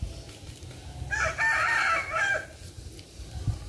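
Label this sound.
rooster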